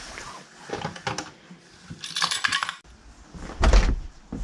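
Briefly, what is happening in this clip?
Clattering handling noises.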